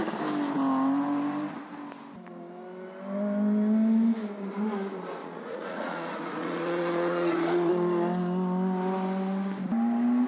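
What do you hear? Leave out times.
Rally cars driven hard through a hairpin one after another. Their engines rev up and drop back again and again as they change gear, with several sudden switches from one car to the next.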